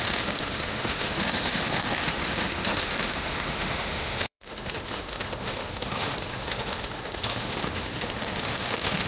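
A clear plastic bag crinkling as dried chuanxiong herb is shaken out of it, with the dry herb rustling as it falls into a stainless steel pot. The sound is a dense, steady crackle that cuts out briefly about halfway through.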